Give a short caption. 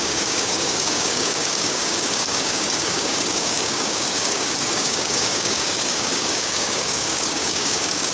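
Heavy, steady rain falling during a thunderstorm, with a few scattered taps of single drops.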